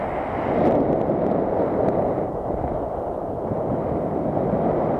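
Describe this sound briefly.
Wind rushing over the microphone.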